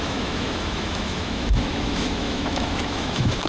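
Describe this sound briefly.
Footsteps and rustling through leafy undergrowth, with several sharp snaps and knocks of twigs and branches, over a faint steady hum.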